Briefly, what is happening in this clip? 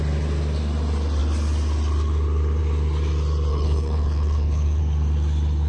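Passenger train rolling past a platform, with a steady low diesel engine drone.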